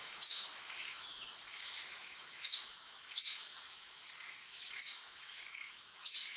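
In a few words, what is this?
bird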